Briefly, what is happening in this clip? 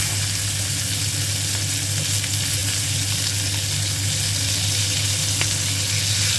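Minute steak frying in a hot pan: a steady sizzle with a few faint clicks, over a steady low hum.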